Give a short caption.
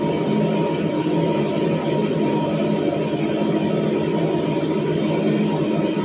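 Steady low hum and hiss of room background noise, unchanging throughout, with no distinct events.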